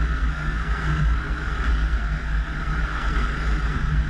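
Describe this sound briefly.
Car driving at speed on an open road: steady rumble of wind and tyre noise with a low engine drone.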